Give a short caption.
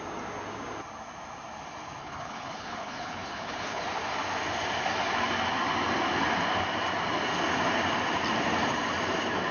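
Tram-trains of the T4 line running on the track.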